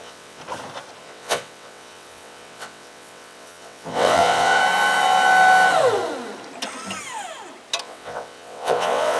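Electric hydraulic pump of a solar electric tractor's front loader whining as the bucket is raised: it rises quickly to a steady pitch, holds for about two seconds, then winds down. About nine seconds in, a second electric whine starts and climbs slowly in pitch as the tractor's electric drive motor pulls away.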